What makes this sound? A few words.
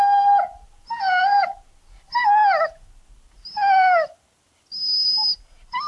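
dog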